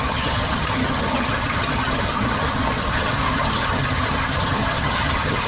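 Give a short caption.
Steady rush of flowing stream water.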